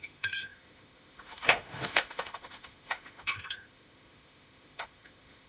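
Several light, scattered clicks and clinks of a paintbrush knocking against the watercolour half pans in a metal palette tin as the brush is dipped into the paint, a couple of them briefly ringing.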